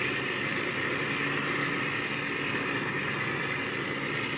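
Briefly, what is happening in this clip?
Motor grader's diesel engine running steadily as the machine travels at an even pace, with a wavering whine above the engine note.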